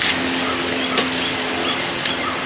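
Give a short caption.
Small knife cutting and scraping the peel off a green banana: scattered short clicks and scrapes.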